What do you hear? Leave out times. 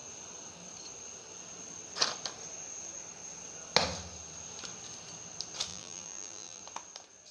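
A cricket trilling steadily on one high note, with scattered sharp clicks and knocks as palmyra fruit flesh is cut out with a knife and dropped into a steel bowl.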